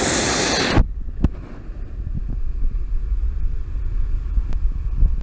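River water rushing over a small weir, a loud even hiss. About half a second in it changes abruptly to a low, gusty rumble of wind buffeting the microphone, with a few sharp clicks.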